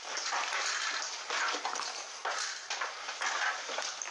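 Footsteps scuffing on a gritty floor, about one a second, with small clicks and rattles of carried gear.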